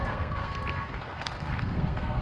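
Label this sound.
shouting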